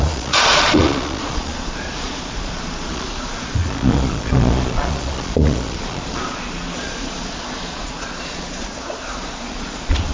public open air swimming pool - Alf, public open air swimming pool
dressing room, may 31, 2008 - Project: "hasenbrot - a private sound diary"